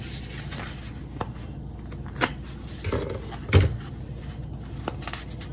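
Scissors and packaging being handled: a few scattered sharp clicks, with a brief rustle and then a louder knock about three and a half seconds in.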